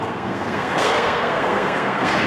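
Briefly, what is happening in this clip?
Ice hockey play in a rink: skate blades scraping and carving on the ice over a steady, loud rush of noise.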